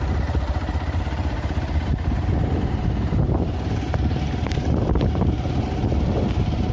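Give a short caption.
A motorcycle engine running as the bike rides along a grassy track.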